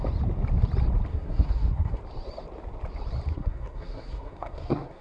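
Wind rumbling on the microphone over small waves lapping at a rocky lake shore, with a soft hiss coming back at an even pace.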